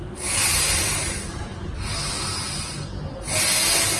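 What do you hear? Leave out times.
A woman breathing deeply and audibly, several slow breaths in and out paced with a yoga wrist exercise.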